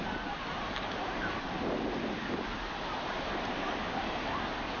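Beach ambience: steady surf washing on the shore, with wind buffeting the microphone and faint distant voices of beachgoers.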